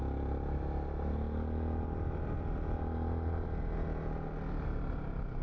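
Motorcycle engine running at a steady pitch while riding.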